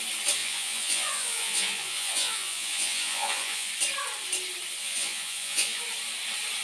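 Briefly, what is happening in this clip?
Metal spatula stirring and scraping cauliflower and potato frying in a steel kadhai.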